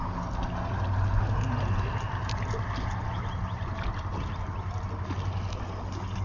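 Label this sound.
boat motor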